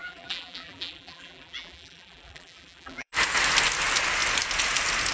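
Heavy rain of a sudden storm, a loud steady hiss, starting abruptly about three and a half seconds in. Before it there is quieter outdoor ambience with a few short, faint chirps.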